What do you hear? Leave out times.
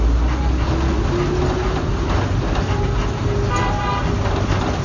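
City bus engine running, heard from inside the passenger cabin.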